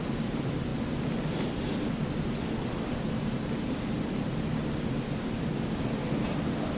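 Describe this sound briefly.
Steady, low background noise with a faint constant hum and a few faint ticks.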